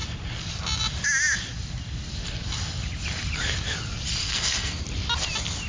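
Nokta Makro Simplex metal detector in field mode sounding a few short, scattered target beeps as the coil is swept over grass, low signals of the kind it gives for foil and scrap aluminium. A steady low rumble runs underneath.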